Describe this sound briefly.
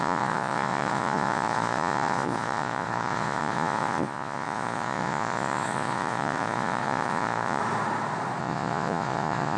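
Car driving at road speed, heard from inside: steady road and engine noise.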